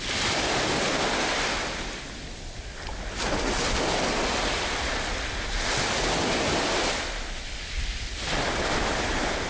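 Waves washing onto a shore, a rushing surge that swells and falls back about every three seconds.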